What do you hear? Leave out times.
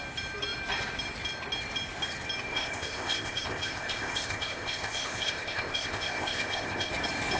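K class 2-8-0 steam locomotive K183 working along the line.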